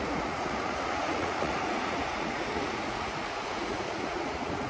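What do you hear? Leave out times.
Ocean surf breaking and washing up on a sandy beach: a steady rushing noise of waves.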